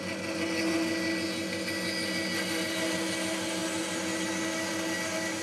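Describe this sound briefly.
Small vertical bandsaw running steadily, its blade cutting through the wood of the axe handle where it protrudes from the head.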